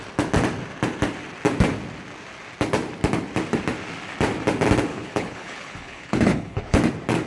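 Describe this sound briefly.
Aerial fireworks shells bursting in rapid succession, many sharp bangs overlapping one another.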